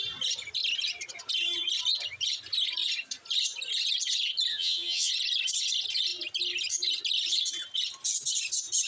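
A flock of budgerigars chirping and chattering, many short high calls and trills overlapping with no pause.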